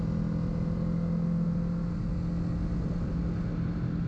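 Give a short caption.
Kawasaki Z650's parallel-twin engine running at a steady cruise on the road.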